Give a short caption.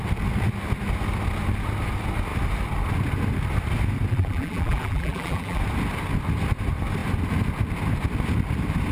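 Steady rush of wind and tyre-on-road noise from a moving car, picked up by a camera mounted low on the car's side close to the wheel.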